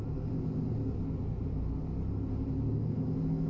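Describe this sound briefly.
Interior noise of a Mercedes-Benz Citaro G articulated city bus under way, heard from inside the passenger cabin: the engine and drivetrain make a steady low drone with road rumble.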